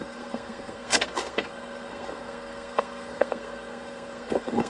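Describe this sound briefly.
Small clicks, taps and rustles of hands handling capacitor leads, solder wire, the soldering iron and the circuit board in a metal helping-hands clamp. The sounds come in scattered clusters over a faint steady hum.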